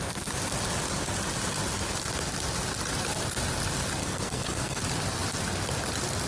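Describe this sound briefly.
Sturgeon pieces grilling in a wire basket over charcoal: faint sizzling with scattered sharp crackles and pops from the coals.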